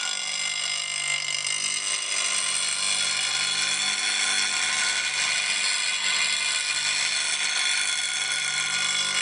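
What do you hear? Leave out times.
Record Power RSBG8 bench grinder running while a steel bowl gouge is ground freehand on its coarse 60-grit grey wheel: a steady, unbroken grinding of steel on the stone with a high whine, as the bevel is sharpened.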